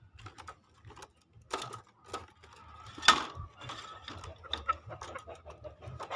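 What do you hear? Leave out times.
Green junglefowl clucking in short runs of rapid notes, mostly later on, among scattered clicks and rustles.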